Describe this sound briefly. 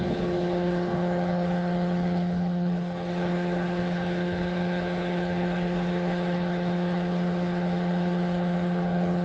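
Boat motor running at a steady cruising speed under way, with bursts of wash and wind noise now and then.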